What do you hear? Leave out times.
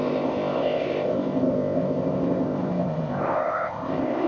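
Engine of a motorized fire-department drill team racing rig revving as it runs down the track.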